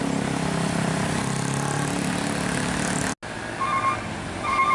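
Motor scooters' small engines running past, then after an abrupt break about three seconds in, a heavy diesel truck approaching with a short high beep repeating about once a second.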